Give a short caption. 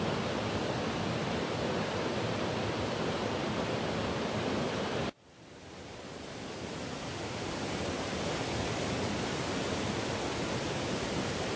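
Steady rush of a fast-flowing river tumbling over rocks and small falls.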